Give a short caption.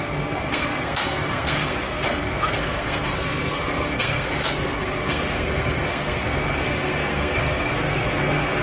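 Automatic cable-tie bag-closing machine running.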